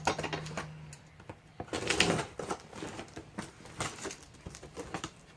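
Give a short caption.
A cardboard shipping box being handled, with scattered taps, knocks and scrapes on the cardboard. There are a few longer stretches of scraping and tearing as scissors cut through the packing tape.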